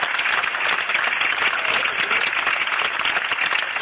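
Large crowd applauding: a dense, steady crackle of many hands clapping.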